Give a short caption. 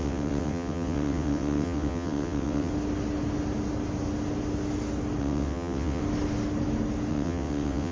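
Steady drone of a small tanker's engine and machinery while under way, with one constant hum note in it.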